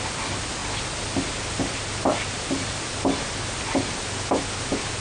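A table knife tapping and scraping on damp newspaper as wet tomato seeds are pushed off it: about eight short, irregular taps roughly half a second apart, starting about a second in.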